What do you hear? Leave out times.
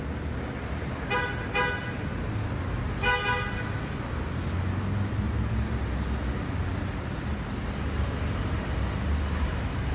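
Street traffic running steadily.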